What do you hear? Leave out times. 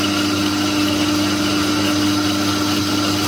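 Myford metal-turning lathe running, its electric motor and spinning chuck making a steady, even hum with a clear mid-pitched tone.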